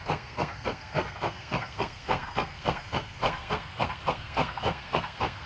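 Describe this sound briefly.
Q class 0-6-0 steam locomotive No. 30541 working hard with a goods train.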